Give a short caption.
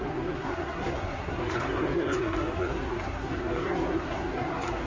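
Busy city street ambience: a steady low traffic rumble under a held engine hum, with a murmur of voices.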